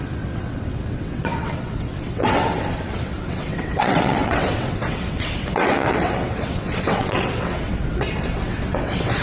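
Badminton rackets striking a shuttlecock three times in a rally, about a second and a half apart. Each hit rings out in a large hall, with fainter knocks between and after.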